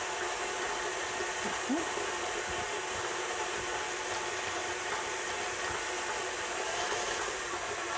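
KitchenAid Artisan stand mixer running steadily, its flat beater creaming butter and brown sugar in a glass bowl.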